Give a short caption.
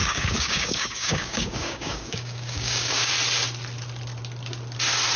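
Pages of a thick paperback book being flipped and turned, a long run of irregular papery rustles and flicks.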